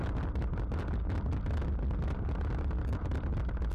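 Wire shopping cart rolling along a supermarket floor, picked up through a camera mounted on the cart: a loud, steady low rumble with a fast clatter of rattles from the wheels and basket.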